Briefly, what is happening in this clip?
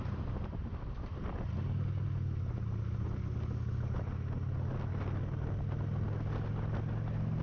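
Honda Shadow cruiser's V-twin engine pulling.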